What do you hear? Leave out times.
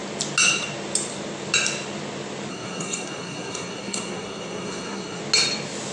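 Metal spoon and fork clinking and scraping on a ceramic plate while eating: a handful of sharp clinks.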